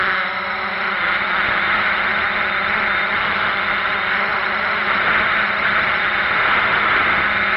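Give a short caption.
Small multirotor drone's electric motors and propellers whirring loudly and steadily, heard from the drone's own camera as it lifts off the paving and flies; several pitched tones that waver slightly with the throttle.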